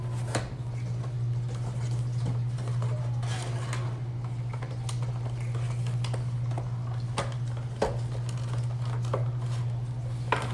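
A cardboard Funko Pop box being opened by hand: the top flap is pulled open and the plastic window insert slid out. This gives scattered clicks, scrapes and crinkles over a steady low hum.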